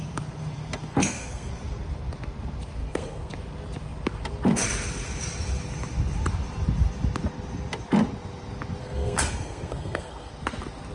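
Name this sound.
tennis ball machine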